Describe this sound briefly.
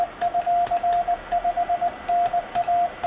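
Yaesu VHF transceiver in CW mode.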